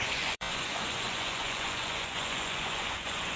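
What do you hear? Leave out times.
Heavy rain pouring steadily onto a lawn, potted plants and tree foliage.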